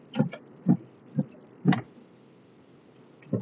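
Car windshield wipers sweeping across dry glass: a soft thunk at the end of each stroke about twice a second with a swish between, stopping a little past halfway through, then one more sweep starting near the end.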